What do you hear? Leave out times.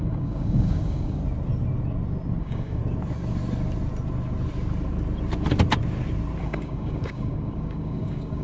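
Vehicle engine idling, a steady low rumble.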